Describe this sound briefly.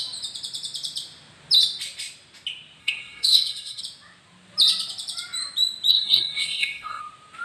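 White-rumped shama (murai batu) singing loudly.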